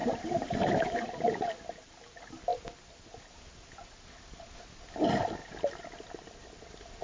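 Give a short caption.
Muffled underwater splashing and bubbling from snorkelers swimming close by, heard through an action camera's waterproof case.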